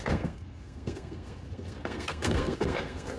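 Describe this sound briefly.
Boxed kitchen goods being shifted and set down inside a cardboard box.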